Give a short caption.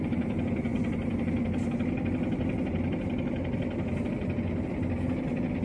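An engine running steadily, a constant low drone that does not change.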